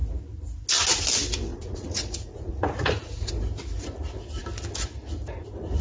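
Masking tape torn off the roll: two short ripping sounds about two seconds apart, then faint rustling as the strip is wrapped around a plastic tube.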